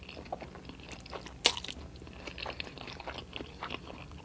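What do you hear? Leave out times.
Close-miked mouth sounds of a person eating fettuccine: noodles drawn into the mouth and chewed, heard as soft, irregular wet clicks and smacks.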